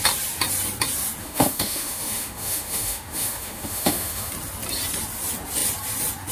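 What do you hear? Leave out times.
A metal wok ladle scraping and clanking irregularly against a wok as noodles are stir-fried and tossed over high heat. The sizzle of the frying noodles runs underneath.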